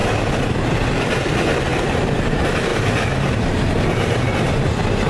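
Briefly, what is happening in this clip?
CSX double-stack intermodal freight train's container well cars rolling past: steady, continuous noise of steel wheels on the rails.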